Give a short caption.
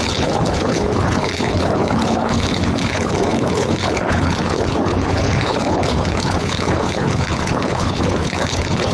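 Steady rush of road and wind noise from riding along a city street, with a low, even engine drone underneath.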